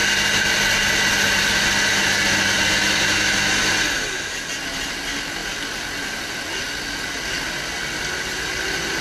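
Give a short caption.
Ponsse Ergo harvester's diesel engine running at high revs with a steady high whine on top.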